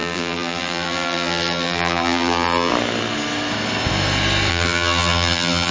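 Large radio-controlled scale Alouette III model helicopter flying a low pass, its rotor and engine running steadily. It sounds fuller from about three and a half seconds in and is loudest near the end as it passes close.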